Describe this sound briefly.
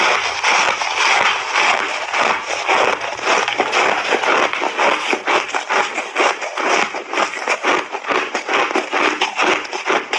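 Close-miked crunching and chewing of refrozen coloured ice.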